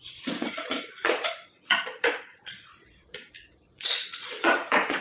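Handling noise as a booster seat's strap is fed around a wooden chair back: scattered rustling and light clicks of the strap and its plastic fittings, with a sharp knock about four seconds in.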